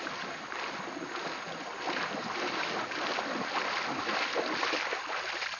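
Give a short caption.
A person wading fast through a shallow stream, water splashing with each stride in two louder spells.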